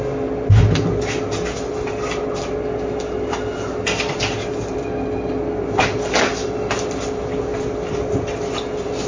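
Handling of a heavy subwoofer and its plastic wrap during unboxing: one heavy low thud about half a second in, then scattered soft rustles and light knocks, over a faint steady hum.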